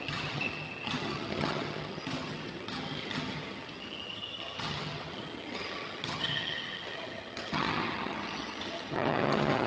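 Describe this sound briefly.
Badminton doubles play in a large sports hall: rackets striking the shuttlecock and players' footsteps on the court, with scattered voices.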